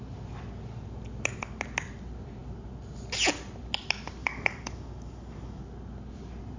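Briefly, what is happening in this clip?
Shih Tzu puppy at play: a few light clicks.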